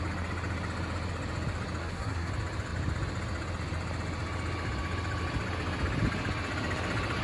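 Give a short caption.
Case Puma 185 tractor's six-cylinder diesel idling steadily.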